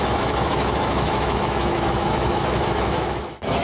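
Truck-mounted drilling rig running, its spiral auger boring a borehole into the soil: a loud, steady mechanical noise that cuts off suddenly about three and a half seconds in.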